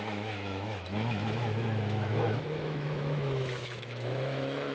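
Rally car engine revving hard under acceleration on a gravel hillclimb. The pitch dips and climbs as it shifts gear, with a step up in pitch about two and a half seconds in.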